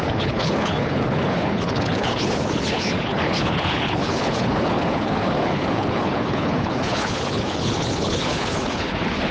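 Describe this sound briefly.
Airflow buffeting the microphone of a paraglider in flight: a loud, steady rushing rumble, with a few brief higher-pitched sounds along the way.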